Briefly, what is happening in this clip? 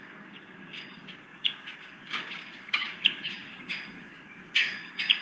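Ospreys calling.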